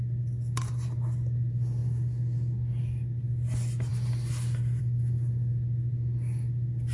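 White colored pencil drawing lines on construction paper along a wooden ruler: a few short strokes and a click about a second in, over a steady low hum.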